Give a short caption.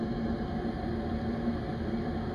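Rooftop gas-heat HVAC unit running with a steady hum and rumble, its indoor blower now driven by a newly fitted Emerson X13 motor, with a few light clicks.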